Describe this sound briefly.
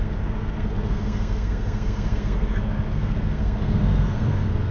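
Semi truck's diesel engine running steadily while driving, a continuous low drone heard from inside the cab.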